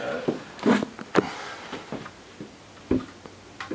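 A loud sharp click, then a few scattered softer knocks and clicks: handling noise as speaker wire is worked at a wooden subwoofer box.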